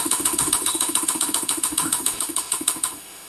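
Computer mouse scroll wheel clicking through its notches in a fast, even run of about ten clicks a second, stopping suddenly about two and a half seconds in.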